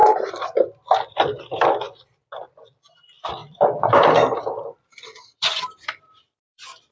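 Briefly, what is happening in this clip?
Plastic water pipes and fittings being handled and fitted.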